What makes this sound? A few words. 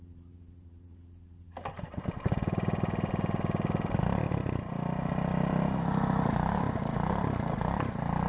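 tiller engine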